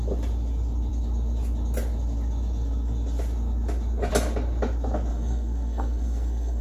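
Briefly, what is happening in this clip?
Scattered light clicks and knocks of a rotisserie spit being worked out of an air fryer oven.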